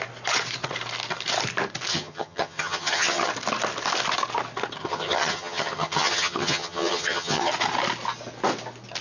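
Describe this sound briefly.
Clear plastic wrapping being torn off trading-card boxes and crumpled, with a foil-wrapped card pack handled: a continuous crackly crinkling broken by frequent sharp rustles and tears.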